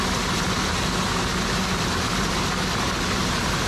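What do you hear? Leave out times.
A John Deere combine harvester and tractor running steadily, as engine and machinery noise.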